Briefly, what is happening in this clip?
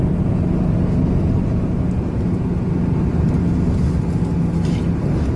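Cabin noise of a Volgabus 4298.G4 city bus under way: the engine and running gear make a steady low drone with a constant hum that wavers slightly, plus a few faint light rattles.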